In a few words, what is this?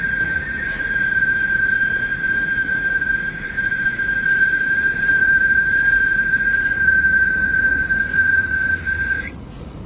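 whistling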